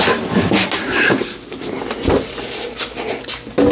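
Knocks and clunks of an EG4 hybrid solar inverter being carried and lifted onto its wall mount, with a sharp thud a little over two seconds in and a busier burst of handling noise near the end.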